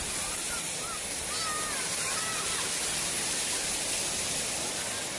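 Sea surf washing onto a beach: a steady rush of small breaking waves, with faint wavering high calls about two seconds in.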